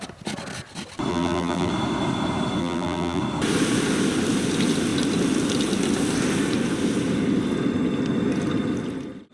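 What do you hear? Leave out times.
Carrots rasped against a hand grater in quick scraping strokes.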